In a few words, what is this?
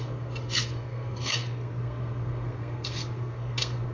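clicks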